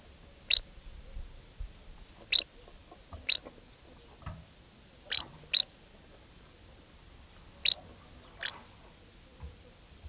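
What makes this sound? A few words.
house martin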